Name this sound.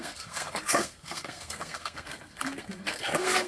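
paper rustling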